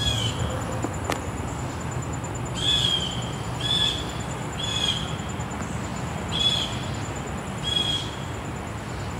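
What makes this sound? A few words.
blue jay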